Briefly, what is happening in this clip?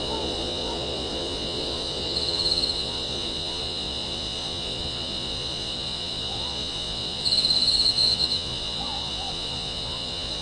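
Summer-night animal chorus: a pulsing high-pitched trill that calls in short bouts.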